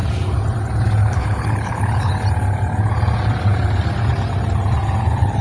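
Wind buffeting the microphone in a steady low rumble, with a fainter hum that wavers slowly up and down in pitch.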